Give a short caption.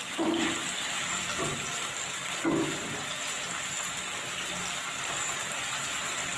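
Cauliflower florets sizzling as they fry lightly in oil in a nonstick pan.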